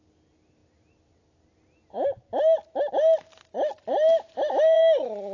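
Barred-owl hooting blown loud and close on an owl locator call, a turkey hunter's call for making a roosted gobbler shock-gobble. About seven short rising hoots come in quick succession, and the last is drawn out into a wavering, falling note.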